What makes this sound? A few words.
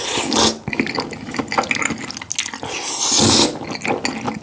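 eating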